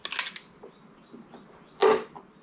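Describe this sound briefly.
A metal pick and a plastic trim pry tool working at a BMW M2's chrome fender side grille: scattered small clicks and scrapes of tool on plastic trim.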